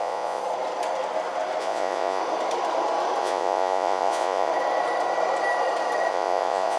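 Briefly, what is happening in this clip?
Two O-gauge model PCC streetcars (MTH Proto-Sound 3) running on three-rail track: a steady running noise from their motors and wheels, with scattered light clicks.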